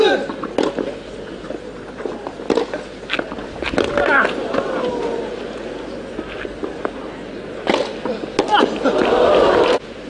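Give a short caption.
Tennis rallies on a grass court.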